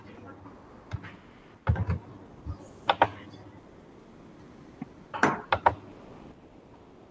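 Scattered clicks and taps on a computer keyboard and mouse, in small clusters about one and a half, two and a half and five and a half seconds in, while a presentation slide is being advanced.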